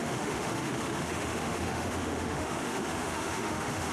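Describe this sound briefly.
Pezzolato PTH 1200/1000 drum wood chipper running at work off a 500 hp Claas Xerion 5000 tractor, chipping logs fed in by a crane grab. The loud, steady din of drum and tractor carries a faint high whine that wavers in pitch.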